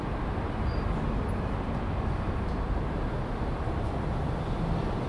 وادي قدوم 77 - Damascus Gate\Musrara
Walking from Damascus Gate to Musrara